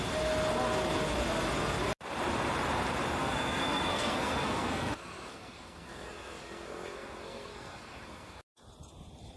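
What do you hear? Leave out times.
Steady running noise of a moving vehicle, a low rumble with some faint whining tones.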